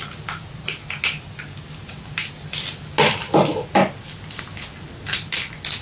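Plastic piping bag crinkling and crackling as a hand squeezes it and presses its tip into slime. The crackles are faint and irregular, with a louder cluster about three seconds in.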